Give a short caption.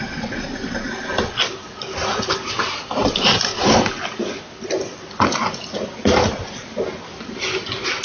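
Utility knife with a snap-off blade cutting through a paper sheet along a straightedge on a wooden table, with the paper being handled and slid about. Several sharp clicks and knocks are scattered through it.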